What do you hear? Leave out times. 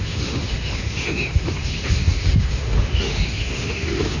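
Farmyard outdoor ambience: faint, scattered bird chirps over a steady background hiss, with a few low thumps.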